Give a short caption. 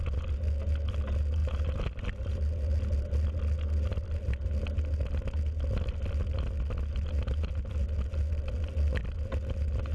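Mountain bike riding a bumpy dirt track, heard from a handlebar-mounted action camera: a steady, loud rumble of wind and rolling noise on the microphone, with frequent small clicks and rattles from the bike and tyres over the rough ground.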